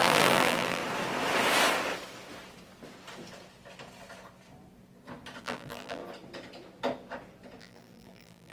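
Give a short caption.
Large lottery drum full of paper tickets being turned.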